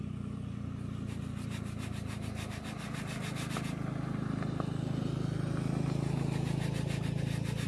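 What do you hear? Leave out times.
An engine running steadily.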